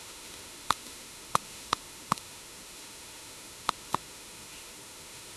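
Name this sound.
cat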